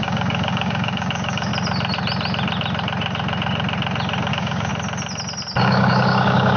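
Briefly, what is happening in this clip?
Tractor engine running steadily in long stretches that stop and start again.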